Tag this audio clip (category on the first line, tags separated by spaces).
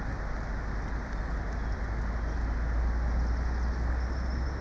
Soundscapes > Nature
phenological-recording raspberry-pi artistic-intervention soundscape field-recording weather-data Dendrophone sound-installation data-to-sound